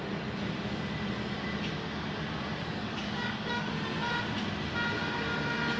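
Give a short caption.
Pakistan Railways diesel locomotives running light, a steady engine rumble as they pull away.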